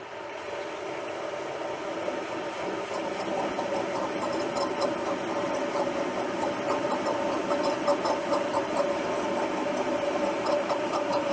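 SmartBot Robust 2800 half-horsepower submersible utility pump running steadily, a motor hum with one steady tone, as it pumps water out through a 2-inch discharge hose. It grows gradually louder over the stretch.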